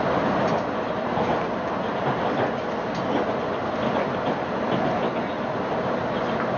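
Running noise inside a passenger car of an HC85 series hybrid diesel railcar moving at speed: a steady rolling noise of wheels on rail, with a scatter of faint clicks from the track.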